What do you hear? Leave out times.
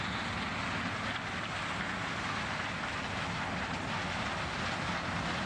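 Combine harvester with a corn header running through standing maize: a steady, loud rushing noise of the machine and the stalks being cut.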